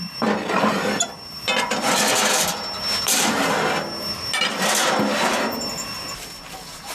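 Round metal pie pans scraping and clanking against the racks and each other as they are slid into and shifted in a metal oven. There are several scrapes and knocks, the sharpest about three seconds in, then quieter rubbing.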